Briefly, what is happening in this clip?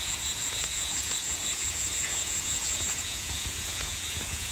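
A chorus of insects trilling continuously: a fast, even, high-pitched pulsing.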